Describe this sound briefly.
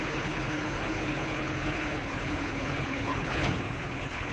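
Mitsubishi 120 PS diesel bus engine running under way, heard from inside the cabin with road noise. The engine note holds fairly steady.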